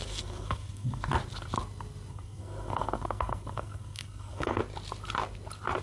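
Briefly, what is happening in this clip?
Wet, crunching bites into a moistened lump of Bashkir chalk, close to the microphone: many sharp, irregular crunches with chewing between them, over a steady low hum.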